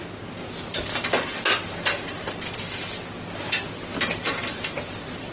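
Cotton wax-print fabric and a tape measure being handled on a tabletop: a handful of short rustles and light taps, the sharpest about one and a half seconds in.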